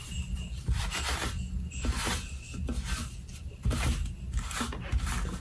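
Sticky lint roller rolled in several strokes over denim jeans, its adhesive sheet crackling as it pulls away from the fabric, with a few short knocks as it meets the table.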